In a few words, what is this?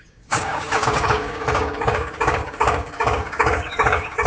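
tractor engine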